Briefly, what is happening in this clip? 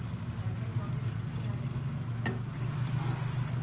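Capsicum and chicken frying in a wok over a high flame, under a steady low hum.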